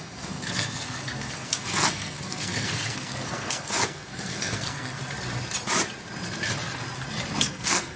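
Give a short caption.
Automatic vertical popcorn packing machine running.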